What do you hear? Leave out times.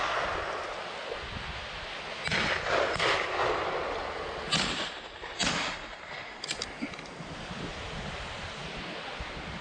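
Shotgun fire on a driven pheasant shoot: around twenty shots at irregular intervals, some close and loud, others farther off down the line of guns.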